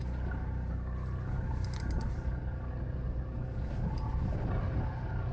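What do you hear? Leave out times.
Steady low drone of a party boat's engine running, with a few light clicks.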